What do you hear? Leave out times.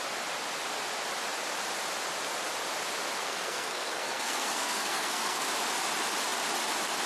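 Steady rushing of running water from a mountain stream, jumping abruptly louder and softer a few times as the shots change.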